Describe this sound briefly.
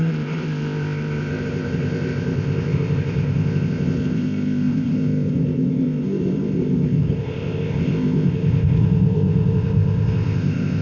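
Motorcycle engine at track speed, revs rising and falling through the gears.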